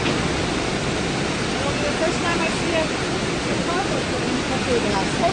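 A swollen river in flood rushing steadily: a constant wash of fast-moving water.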